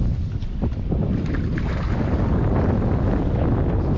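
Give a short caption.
Wind buffeting the microphone over choppy water, with waves slapping and knocking against the hull of a small aluminium fishing boat.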